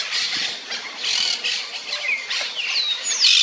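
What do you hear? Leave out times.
Yellow-billed cardinals calling.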